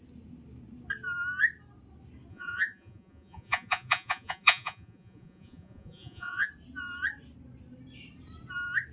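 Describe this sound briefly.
Green parakeet calling.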